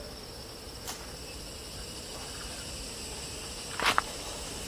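Steady high-pitched insect chorus in rainforest, with two sharp cracks about four seconds in.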